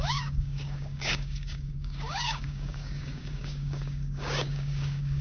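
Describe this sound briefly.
Fishing reel whirring in short zipper-like sweeps, about five of them, some rising in pitch, as line is worked in, over a steady low hum.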